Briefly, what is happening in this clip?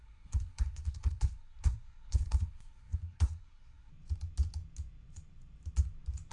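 Typing on a computer keyboard: runs of rapid key clicks with short pauses between, each run carrying a dull low thud under the clicks.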